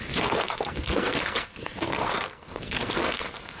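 A large plastic bottle nearly full of water with a pile of salt in it, shaken hard several times: water sloshing and the thin plastic crinkling, to mix the salt into the water so it dissolves.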